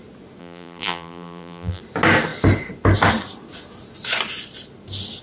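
Short taps and paper rustling as a clear acrylic stamp block is set down, pressed and lifted on cardstock over a cushioned mat, and the cardstock is shifted and turned. There is one sharp tap about a second in, a cluster of knocks and rustles in the middle, and fainter handling near the end.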